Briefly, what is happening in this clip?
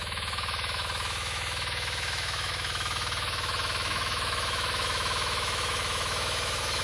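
Agrimate 9 hp single-cylinder diesel power tiller running steadily under load while its rotary tines till soil, a continuous rapid diesel clatter.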